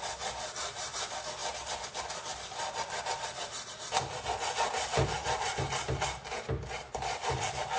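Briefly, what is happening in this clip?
Rapid back-and-forth scrubbing and scraping of a hand tool against the crusted aluminium cup, knocking off dried soil and corrosion.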